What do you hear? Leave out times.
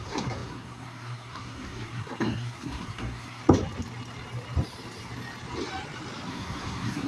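Automated side-loader garbage truck running with a steady low hum while its hydraulic arm lifts a trash cart, dumps it into the hopper and sets it back down: a series of clunks and knocks.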